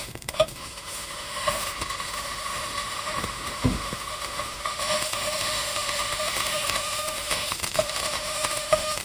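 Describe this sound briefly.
Salmon fillet sizzling in hot oil in a nonstick frying pan, with scattered crackles and pops.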